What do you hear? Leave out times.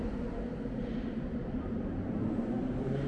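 Metro train's electric traction motors whining over a loud rumble, the whine slowly rising in pitch as the train gathers speed.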